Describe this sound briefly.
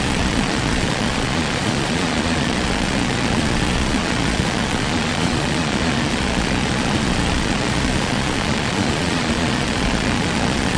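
Steady, loud rushing noise, even from low to high pitch and unchanging throughout, with no distinct events in it.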